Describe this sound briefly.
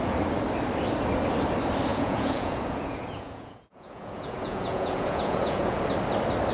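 Steady noise of heavy road traffic.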